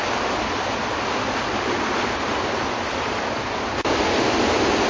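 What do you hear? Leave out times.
Flood release pouring through the open spillway gates of a large dam, loud, steady rushing and churning of whitewater.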